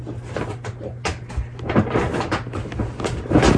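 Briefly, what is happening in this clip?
Dry dog kibble pouring from a bag into a plastic storage bin.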